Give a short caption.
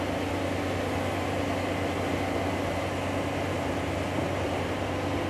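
Caterpillar 336 Next Generation hydraulic excavator's diesel engine running steadily, with a whine from the hydraulics.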